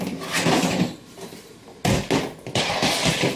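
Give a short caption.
Rustling and a few knocks of artificial floral stems and plastic storage crates being handled, in uneven bursts with short pauses between.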